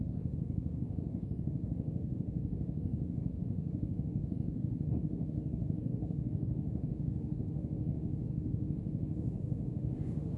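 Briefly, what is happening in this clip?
A steady low rumble with a faint drone in it, unchanging in level.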